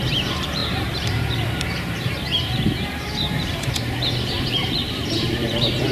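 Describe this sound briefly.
Small birds chirping over and over, short high calls scattered throughout, over a steady low hum.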